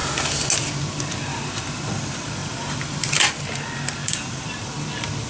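A few light clicks and taps from plastic-sleeved metal cutting-die packages being handled, the sharpest about three and a half seconds in, over a steady low hum.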